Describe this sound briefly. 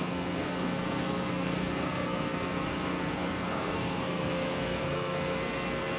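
A motor running steadily at an even pitch, with a constant hiss of city traffic underneath.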